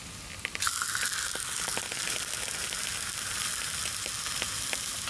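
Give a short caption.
Cooking oil sizzling in a hot frying pan over a campfire.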